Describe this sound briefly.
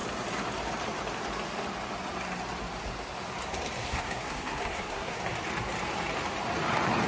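Lionel toy steam locomotive and train running on three-rail track.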